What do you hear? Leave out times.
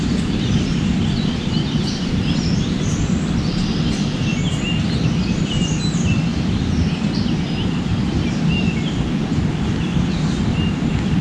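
Many birds chirping and singing in short scattered phrases over a steady low rushing of rain falling in the woods.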